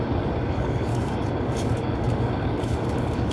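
Steady low hum inside a parked car's cabin, with a few faint scratches and clicks as a fingernail picks at a price sticker on a ceramic teacup.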